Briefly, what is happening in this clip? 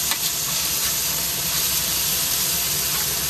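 A metal spatula scrapes and stirs chicken and petai beans around a large wok, with scattered clicks against the pan. The sauce sizzles steadily over a low hum underneath.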